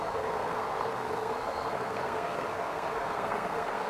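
Steady outdoor background hum with faint, scattered high chirps over it; no distinct event stands out.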